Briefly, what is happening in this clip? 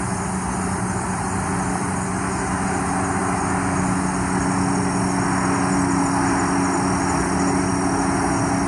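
Insects singing in steady outdoor ambience.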